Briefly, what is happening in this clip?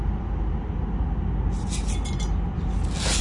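Fish food granules rattling in a plastic jar as it is shaken and tapped out over a goldfish tank, in several short spells of quick clicky rattling.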